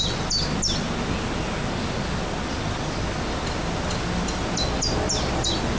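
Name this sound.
bird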